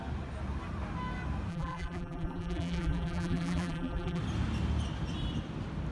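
Street traffic: vehicle engines running nearby with a steady low rumble, loudest in the middle, and two short vehicle horn toots about a second and a half and two seconds in.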